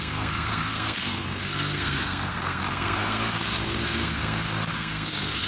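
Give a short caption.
Honda UMK450T brush cutter with its four-stroke GX50 engine running hard while its two-tooth blade cuts tall grass, with many sharp clicks and ticks of stalks and debris striking the blade.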